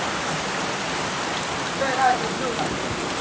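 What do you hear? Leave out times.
Heavy rain pouring onto shallow floodwater covering a concrete alley: a steady, unbroken hiss of splashing drops.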